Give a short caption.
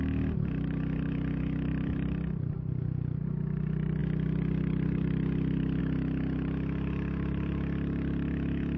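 Royal Enfield Classic 350's single-cylinder engine running under way, heard from the rider's seat.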